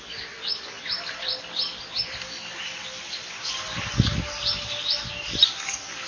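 Small birds chirping, a run of short high chirps repeating several times a second. About three and a half seconds in comes a brief low rumble, the loudest sound, with a smaller one a little later.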